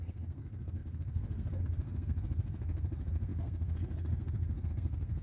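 ATV engine idling steadily, an even low pulsing with no revving.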